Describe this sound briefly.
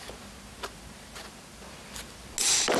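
Steel hollow hole punch struck with a ball-peen hammer, driving it through leather into an end-grain log block.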